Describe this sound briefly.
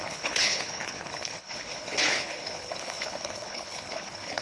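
A metal spoon and ladle clinking and scraping against the pan as a simmering gravy is stirred: a handful of separate knocks.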